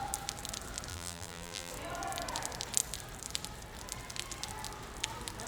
Woodward Ave, Ridgewood, NY, USA - Water dripping from the M train platform
Sounds of water dripping on the road from the elevated M train station (Forest Ave).
In a twisted turn of events, a car parks under the stream of water, changing the sound of the dripping water.